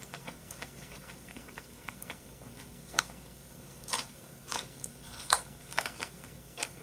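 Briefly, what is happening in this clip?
Close-up eating sounds: a person chewing noodles, with scattered light clicks of wooden chopsticks and a spoon against a ceramic bowl.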